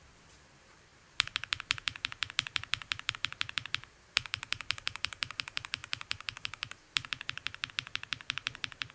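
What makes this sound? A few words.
mechanical keyboard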